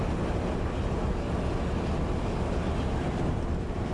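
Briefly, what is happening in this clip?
Intercity bus engine and exhaust droning steadily with tyre and road rumble, heard from inside the cabin while cruising on a highway. The bus is fitted with a loud aftermarket exhaust.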